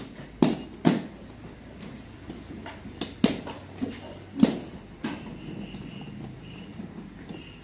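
Irregular sharp knocks and clacks from car-seat upholstery work, as seat parts, frames and tools are handled and bumped: about six hits in the first five seconds, the loudest two in the middle.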